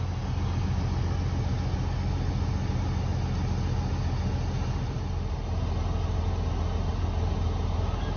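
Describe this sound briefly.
Steady low diesel-engine rumble heard from inside a truck cab, with a John Deere tractor and grain cart working close alongside.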